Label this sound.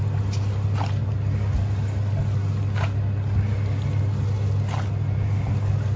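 kneading meat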